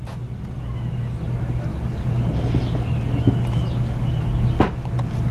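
Steady low hum with a rushing noise from a steam box venting steam while its boiler runs, for steam-bending boat frames; it fades in at the start, and a single sharp click comes about four and a half seconds in.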